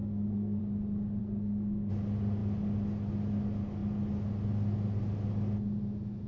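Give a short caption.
Steady electrical hum and drone of drink vending machines' refrigeration and lighting, layered low hum tones.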